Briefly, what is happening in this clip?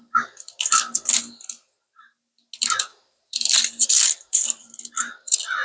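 Paper label and wrapping being peeled and torn off a plastic toy capsule ball by hand: many short rubbing and scraping sounds of fingers on the wrapper, with several spells of crackling and tearing paper.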